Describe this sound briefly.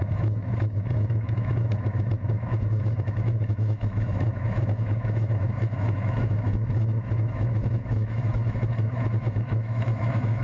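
Muffled, quiet street sound through a cased action camera.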